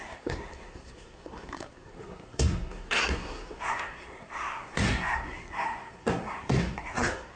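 A wooden push-along baby walker cart rolling and knocking on the floor as a baby pushes it, with a handful of sharp knocks. A baby's short vocal sounds come between the knocks.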